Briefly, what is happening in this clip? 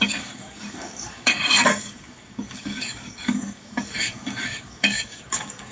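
A metal spatula scraping and clinking against a flat metal griddle and a steel bowl as fried fritters are lifted off and the griddle is scraped clean.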